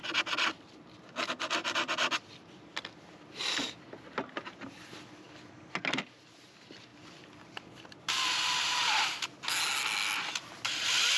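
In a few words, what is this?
handsaw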